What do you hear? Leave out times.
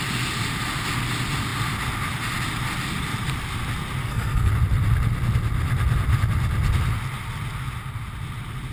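Wind rushing over a jumper-worn camera's microphone while flying under a parachute canopy.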